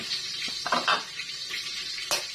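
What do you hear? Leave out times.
Kitchen dishes and utensils clattering.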